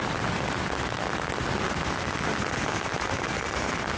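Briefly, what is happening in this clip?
Steady rain falling and pattering on surfaces, a dense even hiss of countless small drops with a few sharper ticks.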